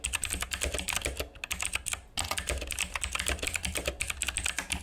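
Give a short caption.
Typing on a Motospeed GK89 mechanical keyboard with clicky Outemu blue switches on a metal plate: a dense, fast stream of sharp key clicks.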